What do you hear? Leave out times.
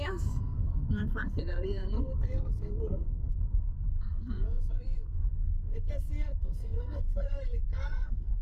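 Moving car heard from inside the cabin: a steady low rumble of engine and road noise, with voices talking over it.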